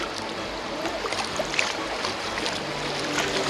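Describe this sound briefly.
Rushing river water as a kayak runs through a shallow riffle, the current churning and splashing around the boat.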